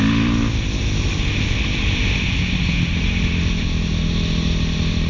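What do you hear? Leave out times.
Beta 500 dual-sport's single-cylinder four-stroke engine running through an FMF 4.1 muffler under way.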